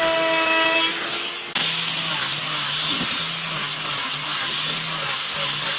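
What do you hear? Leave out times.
Makita router running as it trims the edge of a wooden table top, a steady high whine.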